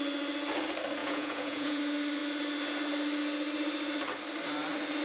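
Electric hand mixer running at a steady speed, its beaters whipping cream in a plastic jug. The motor sound dips briefly just before four and a half seconds in.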